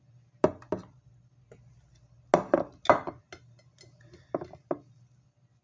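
A white plate being set down and moved about on a table, with hands handling the food on it: sharp knocks and clinks in four short clusters.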